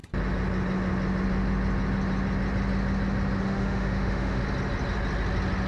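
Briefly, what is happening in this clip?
A large crane carrier's diesel engine cranking with rapid even clicks.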